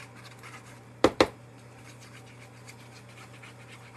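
Liquid glue squeezed from a nearly empty bottle onto a cardstock panel: faint scratching of the glue tip on the paper, with two sharp pops close together about a second in.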